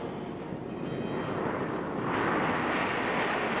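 Engine noise of a small military training aircraft on its take-off run, a steady rushing that grows louder and brighter from about halfway through as the aircraft lifts off.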